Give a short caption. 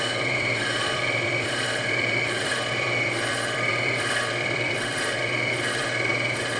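Wood lathe running with a steady hum while a cutting tool scrapes wood from the inside of a spinning wooden banjo rim, truing it round. The rasping is steady.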